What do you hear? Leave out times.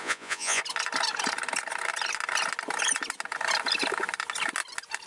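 Kitchen knife chopping sweet peppers on a wooden cutting board, in quick runs of strikes, over a continuous hiss.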